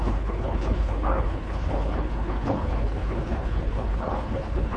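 Driverless metro train running, a steady low rumble without a break.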